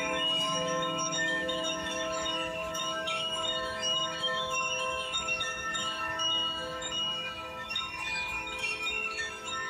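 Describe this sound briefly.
Koshi chime, a hand-held bamboo tube chime, swirled by hand: a continuous shimmer of small tuned strikes whose notes ring on and overlap.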